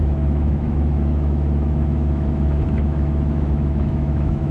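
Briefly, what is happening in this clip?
Kubota mini digger's diesel engine running steadily close by.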